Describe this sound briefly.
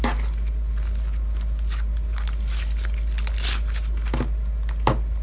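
Fingers poking, pressing and spreading a white-glue-based butter slime, making scattered sharp clicks and pops in small clusters, over a steady low hum.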